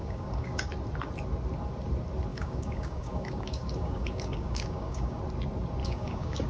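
Chihuahua puppies chewing small pieces of dry food slowly and gently: faint, irregular crunches and clicks over a low steady room hum.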